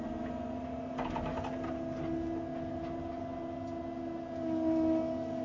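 Cat 309 CR excavator's engine and hydraulics running with a steady whine. A few knocks come about a second in, and the sound swells briefly about five seconds in.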